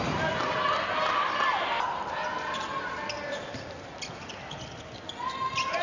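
A handball bouncing on the hard indoor court floor in a run of sharp bounces, over the steady background noise of an arena.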